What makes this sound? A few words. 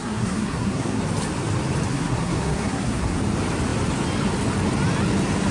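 background noise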